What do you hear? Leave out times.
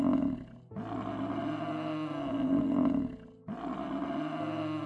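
A large animal roaring.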